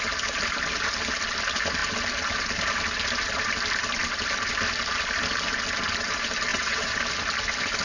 Eschenau, Kerkerbachtal - water flow, former iron ore mine
Seeking shelter from rain, in the remains of an old iron ore mine. The inscription says: "Eisensegen 1937", but in fact mining here and in the whole area started already in the 18th century. Clear water flows out of a tube, some people come here daily to fill their bottles and canisters for drinking water.
(Sony PCM D50, Primo EM272)